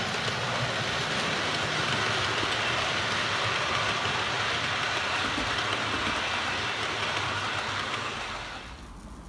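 OO gauge model train, a Class 40 locomotive hauling close-coupled coaches, running past along the track: a steady whirring rattle of the motor and small wheels on the rails, dying down about eight and a half seconds in as it moves away.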